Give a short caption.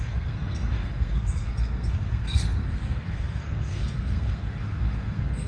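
A flock of monk parakeets giving many short, high chirps and calls, with a couple of sharper calls standing out, over a steady low rumble.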